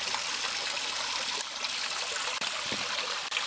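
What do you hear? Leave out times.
Creek water trickling and flowing steadily, with a few sharp metal clicks from a small folding titanium backpacking stove being handled as it is unscrewed from its gas canister and its pot supports folded.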